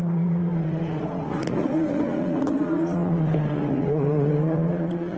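Race car engines running at low speed in the pit lane, their pitch falling, rising and falling again.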